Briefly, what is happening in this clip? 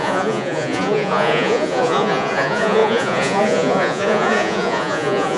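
Steady chatter of many people talking at once, no single voice standing out.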